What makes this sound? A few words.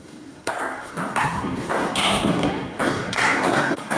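table tennis ball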